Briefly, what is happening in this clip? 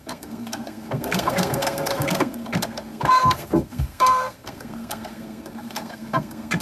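Sewing machine stitching the edge of a fabric appliqué in short runs of a few stitches at a time. Each run is a brief, louder whirr, with a steady low hum in between.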